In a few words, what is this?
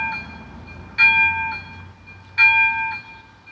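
crossing bell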